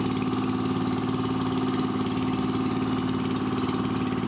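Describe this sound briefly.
Outrigger fishing boat's engine running steadily at sea, with a constant low chugging drone.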